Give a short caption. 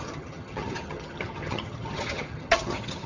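Steel spoon stirring chicken curry in an aluminium kadai, scraping and knocking against the pan with a few sharp clinks. A steady low hum runs underneath.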